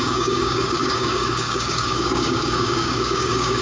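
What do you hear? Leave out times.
Water tap running steadily into a sink, with a few faint clicks over it.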